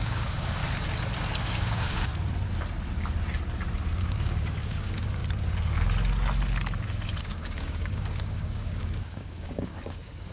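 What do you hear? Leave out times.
Mitsubishi Pajero 4x4 driving slowly off-road over wet grass and mud, engine running with a steady low rumble, with wind on the microphone.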